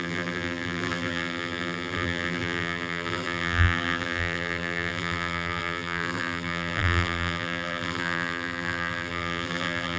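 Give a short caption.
Several vintage 340 cc fan-cooled two-stroke snowmobile engines.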